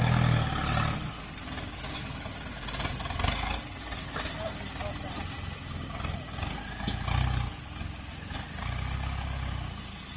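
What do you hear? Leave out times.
Land Rover 110 County's V8 engine working at low revs as the truck crawls over rock, its note rising and falling with the throttle.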